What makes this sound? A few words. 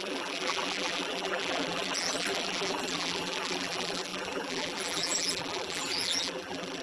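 surf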